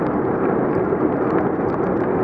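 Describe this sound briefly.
Steady rushing noise of a bicycle being ridden on wet roads in the rain: wind on the microphone and tyre noise, with a few faint clicks.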